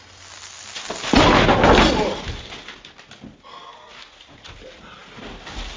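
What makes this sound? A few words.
burst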